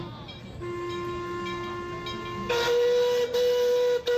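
Rio Grande steam locomotive's whistle blowing long held blasts: a lower note that breaks off briefly and resumes, then about two and a half seconds in a much louder, higher note with a few short breaks.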